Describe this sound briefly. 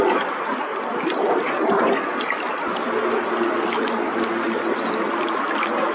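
Small waves lapping and trickling against rocks at the water's edge.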